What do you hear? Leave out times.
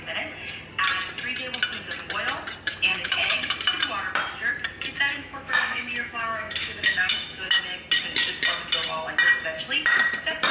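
Metal spoon stirring and scraping in a small metal bowl, with many rapid clinks and brief metallic ringing.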